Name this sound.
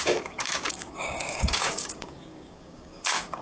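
pencil case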